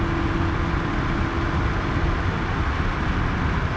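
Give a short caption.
Rally car driving at speed, heard from inside the cockpit: engine and road noise run steadily.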